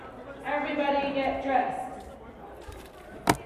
UMC Glennmiller Ballroom - VSA Tet Show Rehearsal
CO, USA, 2 February, 14:35